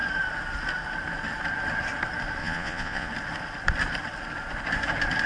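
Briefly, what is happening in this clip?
Wheeled dryland rig pulled by a husky team, rolling and rattling over a rutted dirt trail, with a continuous high whine that wavers slightly in pitch.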